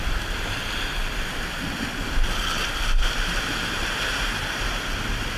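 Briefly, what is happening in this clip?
Sea surf washing over a rocky shoreline, with wind rumbling on the microphone.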